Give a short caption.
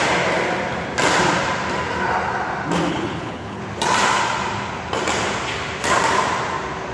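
Badminton rackets striking a shuttlecock in rallies.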